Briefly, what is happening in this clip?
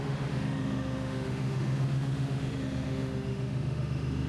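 Gravely zero-turn riding mower running steadily with its blades engaged, cutting thick grass. The engine hum holds an even pitch and swells slightly in loudness as the mower moves.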